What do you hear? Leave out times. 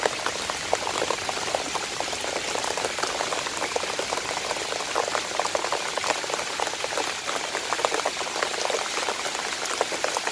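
Steady patter of rainwater, a dense run of small drops and splashes.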